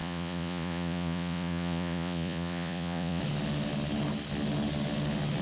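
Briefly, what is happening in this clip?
North American T-6 Texan's Pratt & Whitney R-1340 nine-cylinder radial engine at takeoff power, heard from inside the cockpit, its steady drone growing louder as the takeoff roll begins.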